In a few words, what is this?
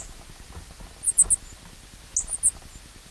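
nestling bird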